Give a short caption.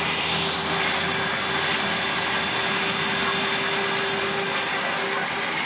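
E-flite Blade 450 electric RC helicopter hovering: a steady whine from its electric motor and rotor over the rush of the blades.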